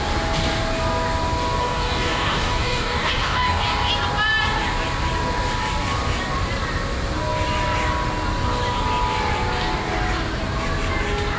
Alley, Lane, Dézhèng Street, New Taipei City - The end of the course the students
The end of the course the students leave school, Zoom H4n+ Soundman OKM II
Xindian District, New Taipei City, Taiwan, 28 June 2012